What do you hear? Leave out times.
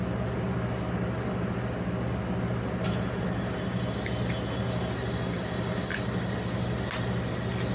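Steady hum of a rolled ice cream machine's refrigerated cold plate. Over it, foil wrappers crinkle as chocolate eggs are unwrapped, and a handful of sharp clicks and taps.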